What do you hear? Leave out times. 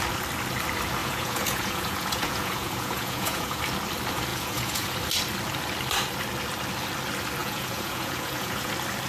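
Hot oil sizzling and bubbling steadily around spring rolls deep-frying in a frying pan.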